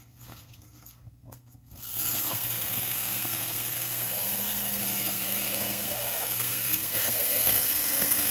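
Small electric motor and gearing of a Life-Like N scale locomotive running in reverse on test power: a steady whirring hiss that starts suddenly about two seconds in, after a quiet stretch with a few light clicks. The locomotive's drive works in reverse.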